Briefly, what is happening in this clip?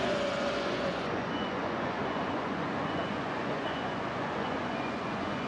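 City street traffic on a wet road: steady engine and tyre noise.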